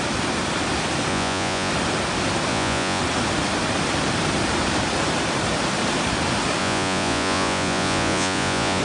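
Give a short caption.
River whitewater pouring over a rock ledge and churning below it: a loud, steady rush of water that holds even throughout.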